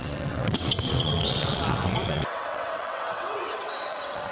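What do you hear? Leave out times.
Basketball dribbled on a hardwood court in a large echoing gym, with voices.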